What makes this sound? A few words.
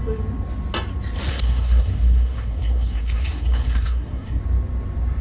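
pouring liquid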